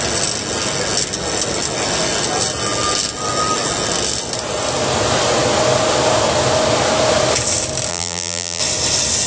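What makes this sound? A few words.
welding arc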